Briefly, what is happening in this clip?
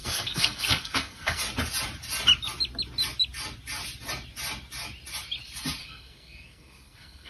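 A baby chick peeping in short, high calls now and then, over soft rustling and small clicks as it nestles against the kittens' fur.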